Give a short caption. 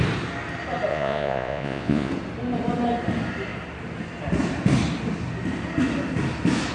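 Bare feet and bodies thumping on foam grappling mats during standing no-gi sparring: a dozen or so dull thuds at irregular intervals.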